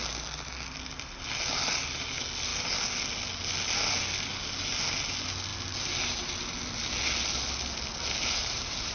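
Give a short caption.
Eutalloy Ultra Jet oxy-acetylene powder-spray torch hissing and crackling against the red-hot end of a transmission shaft, spraying metal overlay powder to build up the worn surface.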